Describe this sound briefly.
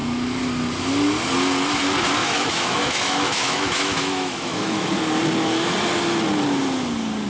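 Rock crawler's engine revved hard and held at high revs as it climbs a steep rock hill.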